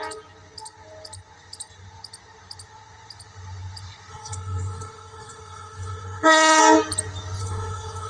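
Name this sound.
train horn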